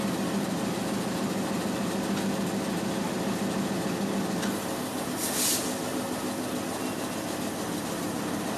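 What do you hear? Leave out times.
Class M10 diesel locomotive's engine running steadily as the locomotive moves slowly up to a coach to couple.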